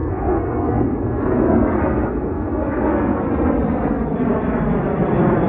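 Jet aircraft flying overhead: a steady rushing engine rumble that swells slightly about one and a half seconds in.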